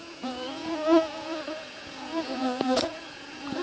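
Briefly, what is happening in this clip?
Flying insects buzzing close to the microphone, the pitch wavering up and down as they circle. A few sharp clicks sound over the buzzing.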